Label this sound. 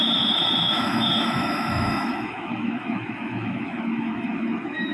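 train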